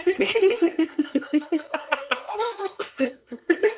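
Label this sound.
laughter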